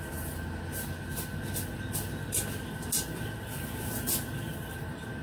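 Scattered crackles and snaps of dry leaf litter and twigs as a person moves through shrubbery, with three sharper snaps in the middle. A faint steady high tone runs underneath, and a short bird chirp comes near the end.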